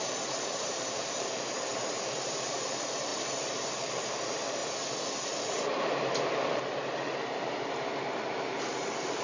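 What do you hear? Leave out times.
Airbrush spraying paint: a steady hiss of air.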